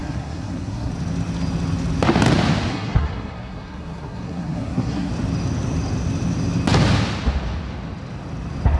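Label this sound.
fireworks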